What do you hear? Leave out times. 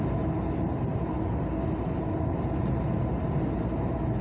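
Steady engine and road noise of a vehicle driving along a highway, with a constant hum of a few steady tones over the rumble.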